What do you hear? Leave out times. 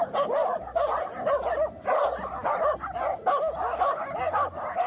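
A pack of dogs, mostly Welsh corgis, barking, yipping and whining together without a break, all excited to be let out.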